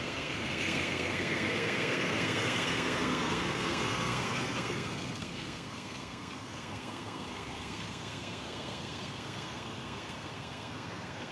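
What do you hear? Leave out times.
A large vehicle, likely a bus, passes close by over a steady wash of noise.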